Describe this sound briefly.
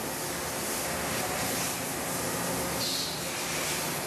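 OKK HM100S horizontal machining center running under CNC program: a steady mechanical hum with a couple of held tones under an even hiss, with brief swells of higher hiss now and then.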